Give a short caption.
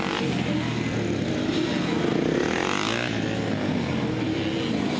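Honda NSR250R's two-stroke V-twin engine revving, its pitch rising and falling again and again as the bike accelerates and brakes through tight turns around cones.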